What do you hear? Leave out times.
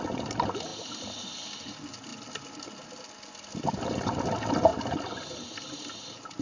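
Scuba diver breathing underwater through a regulator.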